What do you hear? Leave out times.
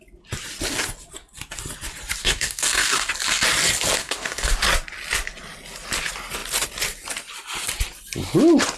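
Cardboard vinyl-record mailer being torn and pulled open by hand: irregular bursts of ripping and crinkling cardboard and paper, with short pauses between them.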